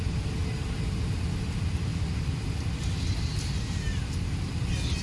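Airbus A380 on the ground heard from inside the passenger cabin: a loud, steady low rumble of engines and rolling. Faint high, falling squeals sound over it in the second half.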